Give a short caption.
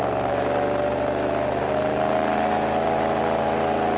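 Airboat engine and its big air propeller running loud and steady underway.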